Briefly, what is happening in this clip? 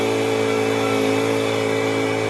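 Lawn mower engine running steadily at high throttle.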